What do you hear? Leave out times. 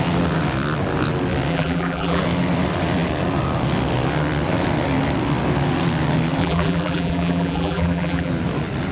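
Several motocross bikes racing on a dirt track, their engines revving up and down without a break as the riders accelerate, shift and back off.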